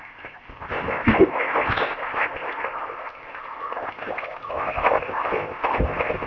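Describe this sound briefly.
River water splashing and gurgling close by.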